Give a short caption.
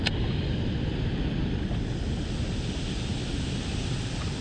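Steady rumble of whitewater rushing below a dam spillway.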